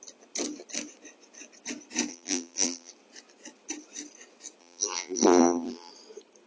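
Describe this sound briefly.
Carpet knife cutting through the carpet's woven backing along a straight edge to make the seam: a run of short, scratchy strokes.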